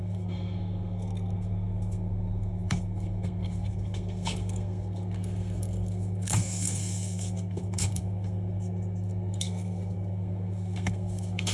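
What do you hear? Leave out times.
Small metal clicks and clinks of a precision screwdriver and other small tools being worked and set down on a workbench while screws are driven into a smartphone's internal bracket, about half a dozen scattered sharp ticks. A steady low hum runs underneath.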